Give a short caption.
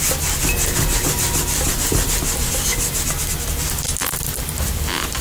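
Hands rubbing and kneading over skin and cloth close to the microphone during a massage, with scattered soft clicks and a heavy low rumble of handling.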